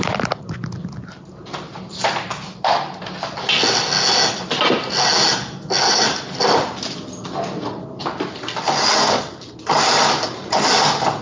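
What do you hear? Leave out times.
Handling noise from a phone being moved about and set down.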